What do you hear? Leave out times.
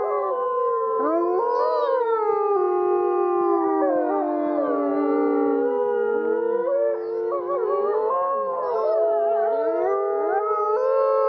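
A pack of gray wolves howling in chorus: several overlapping howls at different pitches, each gliding slowly up and down, with no break.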